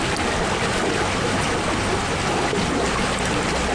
Ardeshir Palace, Fars Province, Iran. - Stream by the Ardeshir Palace
Stream flowing from a pond in the garden of the ruins of the Ardeshir Palace.
استان فارس, ایران, January 2019